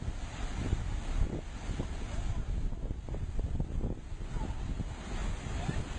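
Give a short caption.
Heavy ocean surf surging into a rocky sea pool and pouring over the rock ledges, a dense churning rush of water, with wind rumbling on the microphone.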